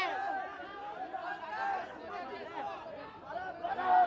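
Crowd of men chattering and calling out over one another, many voices overlapping; a loud shout at the very start drops away quickly into the quieter babble.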